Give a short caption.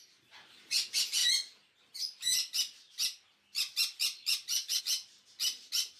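Green-cheeked conures (yellow-sided and pineapple mutations) squawking: loud, harsh, high calls in quick series.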